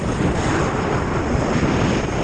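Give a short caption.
Wind buffeting the microphone of a skier's action camera on a fast downhill run, with the skis hissing and scraping over packed, groomed snow; the rush swells and eases with the turns.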